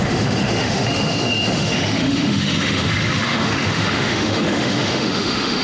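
A railway train running on the track: a steady, continuous noise of wheels on rails, with faint high-pitched squeals of steel on steel coming and going.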